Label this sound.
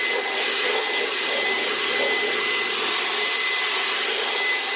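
vacuum cleaner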